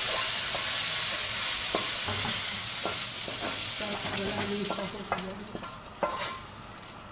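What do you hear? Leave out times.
Stir-frying green vegetables in a wok: a steady sizzle with a wooden spatula scraping and knocking against the pan.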